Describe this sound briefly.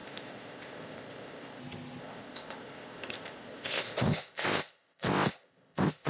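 Metal engine parts clicking and clanking as a Honda GX120 engine is reassembled by hand, while its flywheel is set in place.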